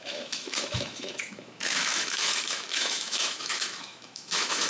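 Paper food packaging being crumpled and rustled: a few light crinkles at first, then from about two seconds in a dense run of crumpling, a brief break, and more crumpling near the end.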